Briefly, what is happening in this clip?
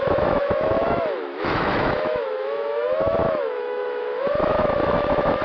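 Brushless motors and propellers of a 220 mm FPV quadcopter (2306 2400KV motors) whining in flight, heard from the onboard camera. The pitch dips and climbs with the throttle several times.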